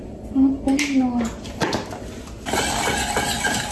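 A voice speaking briefly over kitchen handling sounds: a couple of sharp clicks as a small plastic seasoning container is handled at the stove.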